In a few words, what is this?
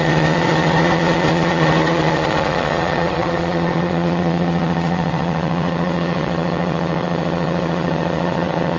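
bending machine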